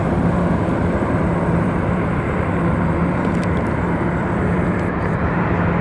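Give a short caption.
Road traffic noise.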